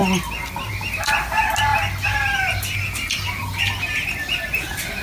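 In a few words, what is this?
animal call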